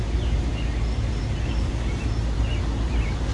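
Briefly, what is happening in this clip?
Outdoor ambience: a steady low rumble with faint, scattered short chirps from small birds.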